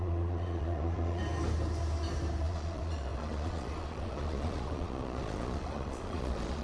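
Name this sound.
train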